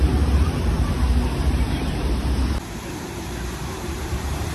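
Wind rumbling on the phone's microphone over a steady outdoor hiss. About two and a half seconds in, the sound cuts abruptly to a quieter, thinner hiss with less rumble.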